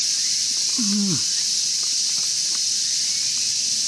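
Steady high-pitched drone of insects in the forest, with a man's short falling "mm" while chewing about a second in.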